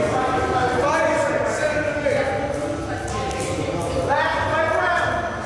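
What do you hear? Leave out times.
Indistinct voices of several people talking in a large, echoing gym hall.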